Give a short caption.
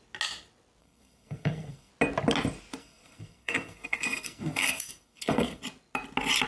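Metal air-rifle parts and tools clinking, scraping and knocking against a wooden table as the gun is taken apart. The noises come in irregular clusters with pauses, and a few strikes leave a short metallic ring.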